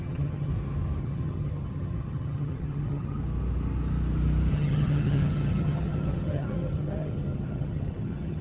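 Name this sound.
traffic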